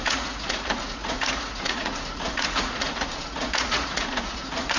Muzeum Fabryki Manufaktura, Łódź, Polska - Old weaving machine
The Museum of the Factory is a place where you can discover the history of textile factory founded by Izrael Poznański in mid 19th century. In the times of its past glory the factory produced million of metres of cotton material.
Łódź, Poland